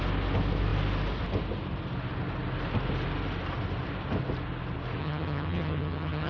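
Heavy rain hitting a car's roof and windshield, over the steady low hum of the engine and tyres on a wet road, heard inside the car.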